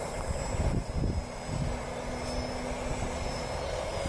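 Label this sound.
RC airplane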